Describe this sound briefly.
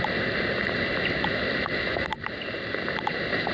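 Heavy rain and rushing water: a steady hiss of water with scattered sharp taps of drops hitting close by.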